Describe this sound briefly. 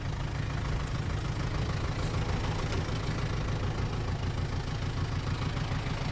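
Utility tractor engine idling steadily.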